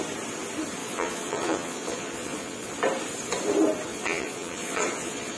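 Wooden spatula knocking and scraping against a wok while stirring chicken giblets. There are about eight sharp knocks at an uneven pace, over a faint steady hiss from the pan.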